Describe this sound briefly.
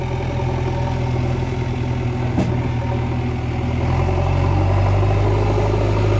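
A JCB 3DX backhoe loader's four-cylinder diesel engine runs steadily under load.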